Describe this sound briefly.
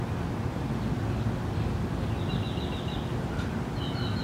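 SMC Laguna KB36 ceiling fan running with a low, steady motor hum while small birds chirp in repeated trills.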